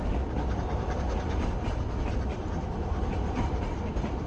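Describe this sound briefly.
Narrow-gauge train carriage rolling along the track: a steady rumble of wheels on rails with scattered light clicks, heard close up with wind on the microphone.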